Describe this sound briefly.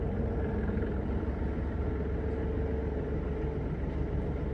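Toyota forklift's engine idling steadily.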